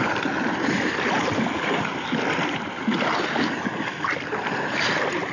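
People wading through knee-deep floodwater: sloshing and splashing with each stride, about two splashes a second.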